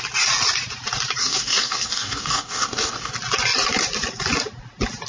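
Trading-card pack wrapper crinkling and tearing as it is opened by hand, in a run of crackly bursts, loudest about four seconds in.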